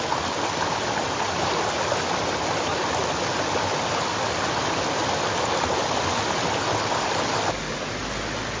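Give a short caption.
Water splashing steadily over a small rocky cascade in a shallow creek.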